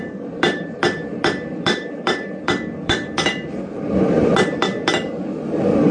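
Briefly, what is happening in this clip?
Blacksmith's hand hammer striking hot steel on an anvil while drawing out a taper.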